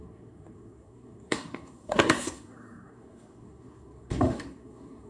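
Handling sounds from cooking at a steel pot: a sharp knock and a short rustle about one and a half to two and a half seconds in, then a duller thump about four seconds in.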